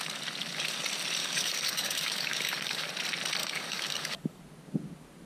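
Eggs and sliced sausage frying in a cast-iron pan over a campfire: a dense sizzle peppered with sharp crackles. It cuts off suddenly about three-quarters of the way through, leaving a quiet background with a couple of low knocks.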